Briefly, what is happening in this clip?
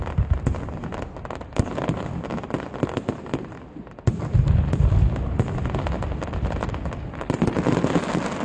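Aerial fireworks display going off in a continuous barrage of overlapping bangs and heavy low booms from bursting shells.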